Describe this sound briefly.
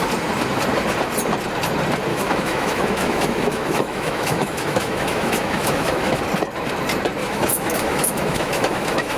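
Steel wheels of a narrow-gauge railway wagon rolling along the rails: a steady rolling rumble with frequent sharp clicks and knocks, the clickety-clack of the wheels over the track.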